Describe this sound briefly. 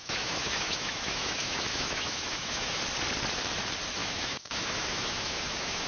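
Disc grinder running a mini cup brush over an aluminium engine head cover, played greatly sped up so that it comes out as a dense, even hiss. The hiss breaks off suddenly for an instant several times.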